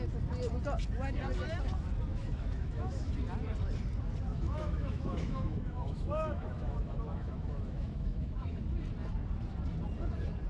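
Street ambience: scattered voices of passers-by talking over a steady low rumble.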